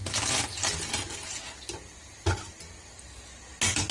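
Hard-boiled eggshells being cracked against a countertop so they peel more easily: a single tap about halfway, then a quick burst of several sharp taps near the end. A softer rustling noise fills the first second.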